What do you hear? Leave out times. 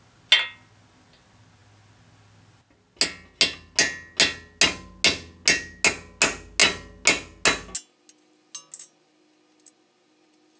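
Hand tools working on a car's front suspension parts.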